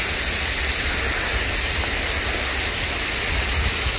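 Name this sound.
fountain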